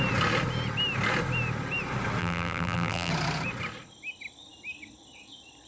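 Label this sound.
toy tractor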